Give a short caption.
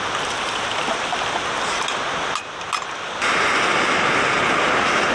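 Campfire cooking sounds.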